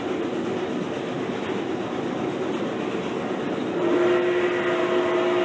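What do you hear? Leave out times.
Steady running noise of a passenger train rolling along the track at speed.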